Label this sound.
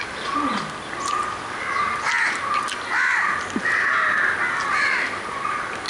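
crow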